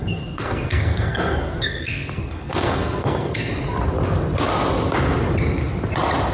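Badminton rackets striking a shuttlecock in a fast doubles rally: sharp cracks about once or twice a second, the loudest near the middle, with short high squeaks from shoes on the court floor between the shots.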